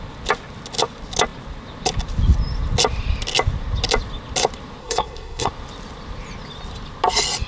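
Chef's knife chopping onion on a wooden cutting board: about ten sharp knocks, roughly two a second, stopping about five and a half seconds in. A brief rustling sound follows near the end.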